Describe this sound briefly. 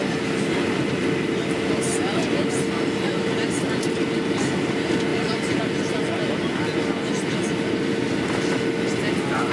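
Steady cabin noise of a Boeing 737-800 in flight, heard from a window seat.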